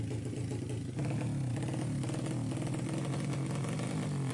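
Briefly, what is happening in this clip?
Yamaha Jupiter Z drag bike's single-cylinder four-stroke engine, bored up to 200cc, running loud and steady through its open racing exhaust.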